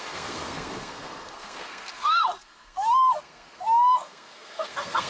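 Small waves washing onto a pebble shore, with light wind on the microphone. About halfway through come three short, loud, high calls, each rising and then falling in pitch.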